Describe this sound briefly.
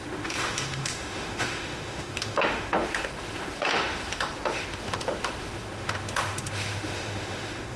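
Hand ratchet with a 10 mm socket clicking in irregular runs of quick clicks as it loosens the bolts of the CVT's heat exchanger.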